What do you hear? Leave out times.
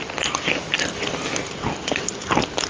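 Close-miked biting and chewing of black slate pencils.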